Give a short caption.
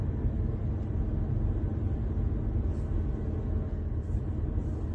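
Steady low rumble of a car driving at road speed: tyre and engine noise.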